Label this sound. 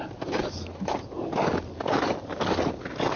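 footsteps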